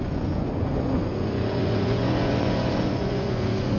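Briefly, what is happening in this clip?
Dirt-track Sportsman race car's engine heard from inside the cockpit, running hard at high revs.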